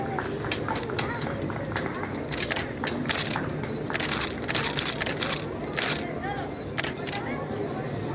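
Camera shutters clicking in quick bursts of several shots, over a low background murmur of voices.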